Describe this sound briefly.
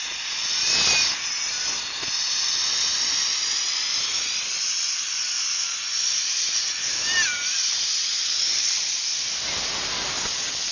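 Propane burner of an ice resurfacer hissing steadily as it melts the rink surface.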